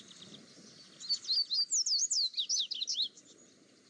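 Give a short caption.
Male double-collared seedeater (papa-capim) singing.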